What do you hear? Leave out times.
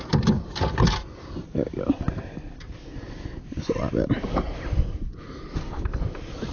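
Knocks, clatter and rustling as a largemouth bass and a plastic fish-measuring board are handled in a kayak.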